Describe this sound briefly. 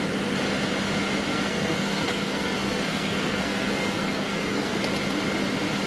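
Steady cabin noise inside a Boeing 777-200ER taxiing after landing: idling jet engines and cabin air conditioning make a constant hum with a few steady whining tones.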